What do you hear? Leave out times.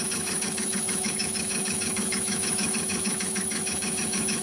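Myford lathe running at about 390 rpm with an end mill in the chuck, milling a workpiece on the carriage: a steady machine hum with a fast, even pulsing from the cut and a constant high whine.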